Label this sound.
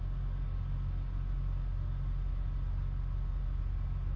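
boat engine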